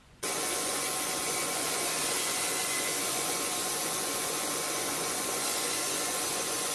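Bandsaw running steadily as a block of softwood is fed into the blade. The steady noise comes in about half a second in, after a moment of silence.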